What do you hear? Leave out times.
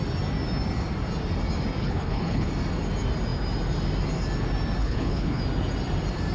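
Boeing 777-300ER's GE90 jet engines, a steady heavy rumbling noise as the airliner lands and rolls out on the runway.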